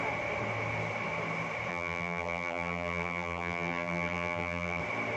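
Steady machine hum with a constant high-pitched whine over it, the low hum swelling and easing slowly.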